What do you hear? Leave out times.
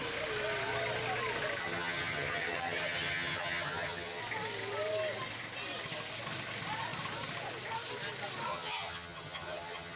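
Miniature live-steam locomotive hissing steam as it pulls away with a full load of passengers, its wheels slipping badly.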